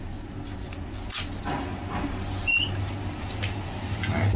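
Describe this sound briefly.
A GoPro HERO10 camera being switched on and handled.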